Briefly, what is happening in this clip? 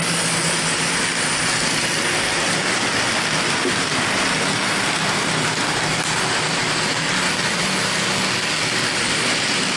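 N scale model train, a Kato GE ES44AC locomotive pulling loaded coal hoppers, running on its track: a steady faint hiss and whir of the small motor and the wheels on the rails.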